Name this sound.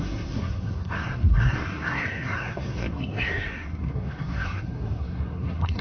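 duck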